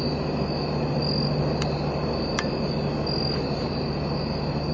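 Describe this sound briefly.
Insects chirping in the woods.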